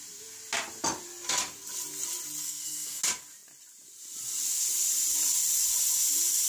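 A few sharp taps and knocks as diced carrots, celery and onion are tipped off a cutting board into a stainless steel stockpot, then the vegetables sizzling steadily in hot oil from about four seconds in, the sauté base for a soup.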